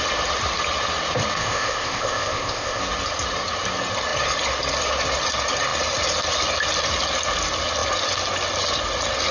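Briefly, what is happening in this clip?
Flour-coated diced pork deep-frying in a pot of oil, sizzling steadily, with scattered clicks of a wire spider strainer knocking against the stainless steel pot as the pieces are stirred.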